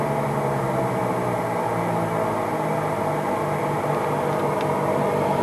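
Lycoming piston aircraft engine and propeller droning steadily, heard inside the light aircraft's cabin.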